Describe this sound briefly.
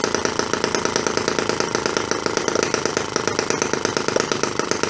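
A 2.6cc single-cylinder four-stroke model gasoline engine running with a rapid, even firing beat through its small stainless-steel muffler.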